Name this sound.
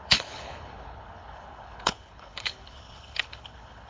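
air rifle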